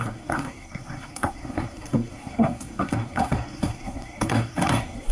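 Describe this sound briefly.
A Brio toy crane, plastic and wood, being turned by hand, giving a string of small irregular clicks and knocks.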